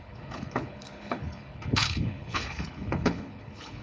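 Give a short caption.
Irregular plastic clicks and knocks from handling the HP LaserJet 1020's removed fuser assembly on a work bench.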